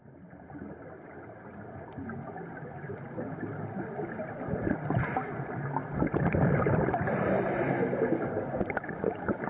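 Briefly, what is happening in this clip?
Scuba diver breathing through a regulator underwater: long bubbling, gurgling exhalations alternate with short hissing inhalations several times.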